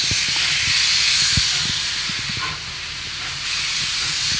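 Steam hissing from ex-Victorian Railways J class 2-8-0 steam locomotive J549: a steady hiss that starts suddenly and eases briefly a little over three seconds in before carrying on.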